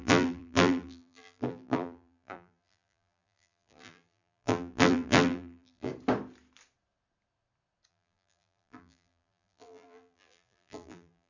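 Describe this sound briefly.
Hammer tapping a thin metal shaft into the hub of a 3D-printed plastic disc.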